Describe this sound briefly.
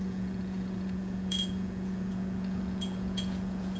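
Steady low mechanical hum that does not change.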